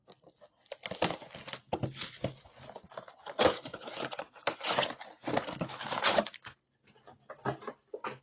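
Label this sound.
plastic wrap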